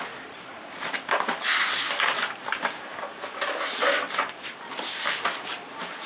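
Paper rustling and turning pages of a coloring book, with light taps and clicks from handling the book and gift items.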